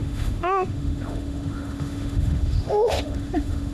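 Short voice-like sounds: a brief 'uh' about a second in, then a louder, sharper cry about three seconds in, over a steady low hum.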